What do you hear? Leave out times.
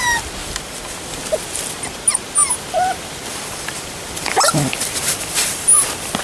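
Young puppies, about 4½ weeks old, whimpering and yipping in short, high, squeaky calls that rise and fall in pitch.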